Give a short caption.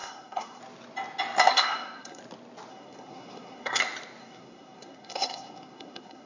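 Small tin cans of diced green chilies clinking and tapping against each other and the counter as they are emptied into freezer bags: scattered metallic clinks, some ringing briefly.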